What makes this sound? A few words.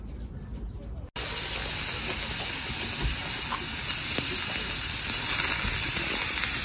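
grilling meat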